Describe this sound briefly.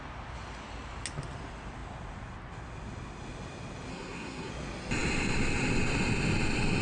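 Water poured into a Jetboil gas stove's cup.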